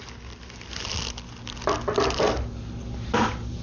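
Off-camera handling of a plastic toy figure: soft rustling and scraping, then a sharp plastic click about three and a half seconds in.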